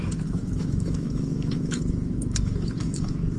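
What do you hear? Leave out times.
Scattered small clicks and knocks as a caught fish and handline are handled aboard a wooden outrigger fishing boat, over a steady low hum.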